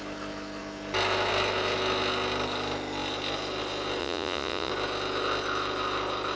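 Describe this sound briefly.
Espresso machine pump running as a shot is pulled into a cup.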